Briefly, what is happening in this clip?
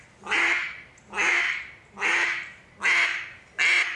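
Acrylic Sitka RNT Mondo LA duck call blown by mouth in quacking runs: five bursts of rapid, closely packed quacks with short breaths between them.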